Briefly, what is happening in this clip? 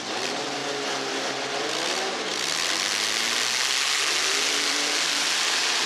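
Engines of several demolition derby mini pickup trucks revving up and down as they push and ram each other, loud and continuous, with more than one engine pitch rising and falling at once.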